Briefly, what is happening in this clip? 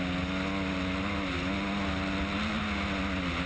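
Honda CRF250R's single-cylinder four-stroke engine running under load on a dirt trail, its pitch rising and falling with the throttle and gear changes.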